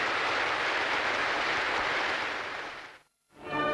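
Applause from a crowd, steady and even, fading out about three seconds in. After a brief silence, operatic singing with accompaniment starts near the end.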